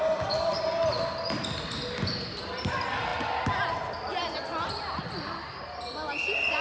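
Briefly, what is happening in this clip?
Basketball game on a hardwood gym floor: the ball bouncing amid indistinct calling voices of players and spectators, echoing in the large gym.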